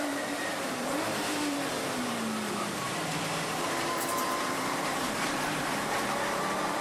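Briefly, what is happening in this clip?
Volkswagen Vento VR6 race car's VR6 engine at racing speed, heard from inside the cabin. Its note climbs steadily through each gear and drops abruptly at the gear changes.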